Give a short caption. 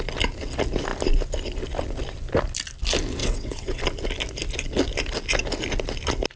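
Close-miked eating: crunchy bites into breaded fried chicken and wet chewing, in a dense run of crackles and smacks. The sound breaks off abruptly a few times.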